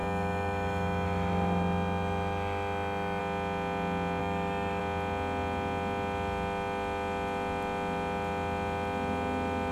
Eglancourt, France - Small power station
Into a small village, there's a power station placed into the bus stop. I was heckled by the by noise of a so small machine. What a nuisance...